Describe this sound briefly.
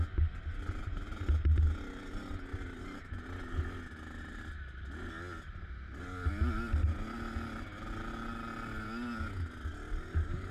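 Motocross bike engine revving up and falling back again and again as it is ridden hard over a dirt track, heard from a helmet-mounted camera, with frequent low thumps from wind and bumps on the microphone.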